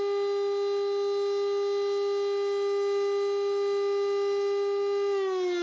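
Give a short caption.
E57 electric siren winding down.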